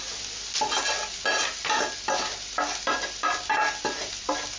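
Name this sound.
spatula and pan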